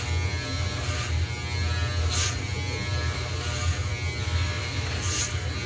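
Corded Wahl electric hair clippers with a yellow guard comb running with a steady buzz while cutting hair on top of the head, with a few brief hissy swishes.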